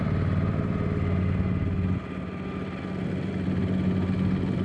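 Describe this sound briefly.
Single-cylinder diesel engine of a two-wheel walking tractor running steadily under load as it pulls a trailer, with a fast even firing beat.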